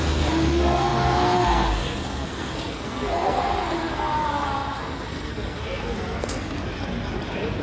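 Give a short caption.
Street traffic noise.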